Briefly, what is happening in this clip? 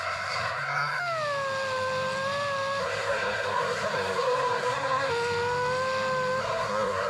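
Air belt sander (Astro Tools 3036) whining at a steady high pitch as it sands a sheet-steel flange.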